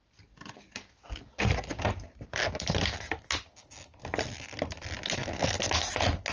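Toy packaging being torn open and handled by hand: irregular rustling and tearing sounds, starting about one and a half seconds in and stopping just before the end.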